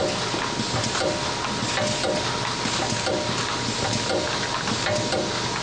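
DEL Pack ILPS intermittent lid plugging machine running: a constant mechanical hiss with a thin steady whine, and sharp clacks repeating about once or twice a second as the machine cycles.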